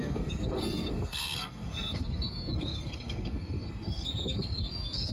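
Silver gulls calling: many short, high cries that rise and fall, repeating all through, with one louder harsh burst a little under one and a half seconds in, over a low rumble.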